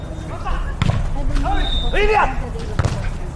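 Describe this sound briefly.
Hand-on-ball contacts in a beach volleyball rally: a few sharp smacks of the ball.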